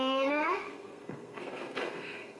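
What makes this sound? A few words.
child voice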